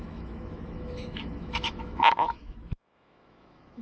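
A few short, sharp animal calls over a steady outdoor background hiss, the loudest about two and a quarter seconds in; the sound cuts off abruptly near three seconds.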